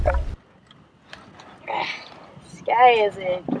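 A voice exclaiming from about three seconds in, after the background cuts out abruptly about half a second in and leaves a near-silent gap.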